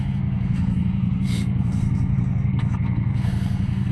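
Ducati Multistrada Pikes Peak motorcycle engine idling steadily with an even low beat, its note rising near the end as the bike is about to pull away. A few brief clicks and a short rustle come over it about halfway through.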